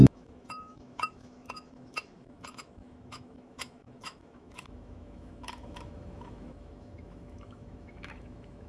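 Ice cubes dropped into a glass tumbler, about a dozen sharp clinks of ice on glass over a few seconds, then a few more. Near the end, milk is poured faintly over the ice.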